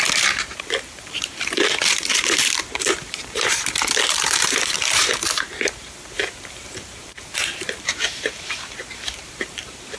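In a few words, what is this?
chewing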